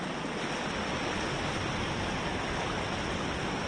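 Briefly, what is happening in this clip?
River rapids rushing over rocks in a steady roar of white water, growing steadily louder as the kayak closes on the drop of a waterfall.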